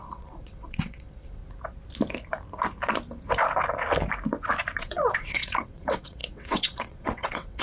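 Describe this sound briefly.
Close-miked eating of raw beef offal: bites and chewing in several runs.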